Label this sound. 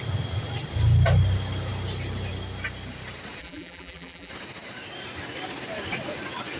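insect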